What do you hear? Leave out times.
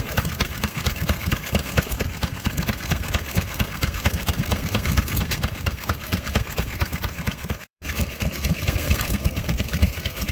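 Three vintage single-cylinder stationary engines running in turn, each with a steady, rapid beat: a small black engine on a wheeled trolley.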